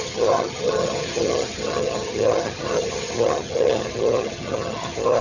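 Wooden spatula stirring a thin coconut-milk mixture in a nonstick pot, scraping and swishing in quick, even strokes, two to three a second.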